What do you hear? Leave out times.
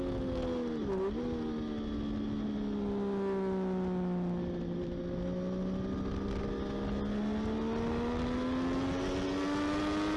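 Triumph Daytona 675R race bike's three-cylinder engine running hard at high revs.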